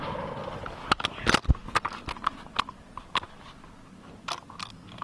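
The echo of a shotgun shot rolls away through the woods and fades. Over the next few seconds, about nine short, sharp clicks and knocks follow at irregular intervals, the loudest a second or two in.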